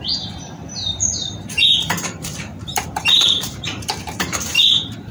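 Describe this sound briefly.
Female great tit fluttering and hopping about a wire cage: wingbeats and sharp clicks of its feet on the wire and perch.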